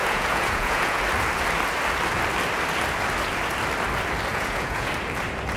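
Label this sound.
audience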